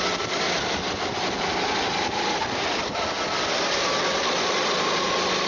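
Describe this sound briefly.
Sodi kart's engine at racing speed heard from on board, its pitch dipping and rising through a run of corners.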